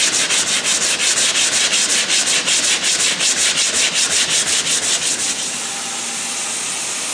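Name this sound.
sandpaper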